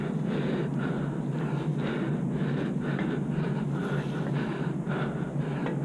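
A man breathing hard, in a quick steady rhythm of breaths, from the exertion of climbing a steep ladder in the heat.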